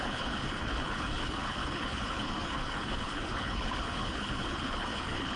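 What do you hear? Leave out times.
Steady rush of a fast-flowing underground stream through a narrow cave passage.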